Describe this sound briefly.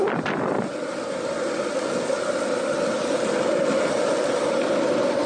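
Longboard's 70 mm urethane wheels rolling fast over asphalt.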